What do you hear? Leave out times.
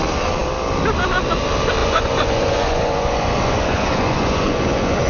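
Motorcycle engine running hard at speed, holding a high, steady note that climbs slightly, with heavy wind rumble on the microphone.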